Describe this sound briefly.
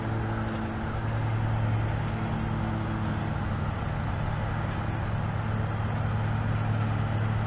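Steady low rumbling background noise.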